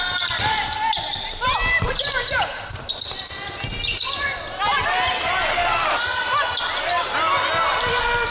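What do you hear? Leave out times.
Basketball game sound in a gym: a basketball bouncing on the hardwood court again and again, with players' voices calling out.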